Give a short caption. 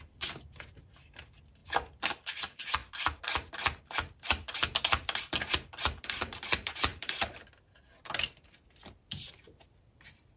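A deck of tarot cards being shuffled by hand.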